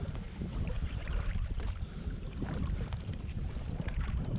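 Kayak paddle strokes splashing in shallow marsh water, with dry cattail reeds rustling against the grass-covered kayak, over wind rumbling on the microphone.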